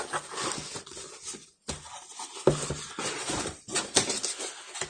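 Cardboard box handled and slid across a wooden tabletop: irregular scraping, rustling and light taps, with a brief pause a little under two seconds in.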